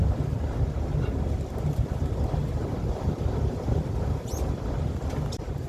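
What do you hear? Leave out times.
Wind buffeting the microphone over the steady low rumble of a small fishing boat's engine.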